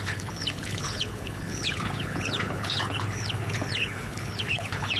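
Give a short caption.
A flock of ducklings peeping over and over, many short high chirps that mostly fall in pitch, overlapping with no break.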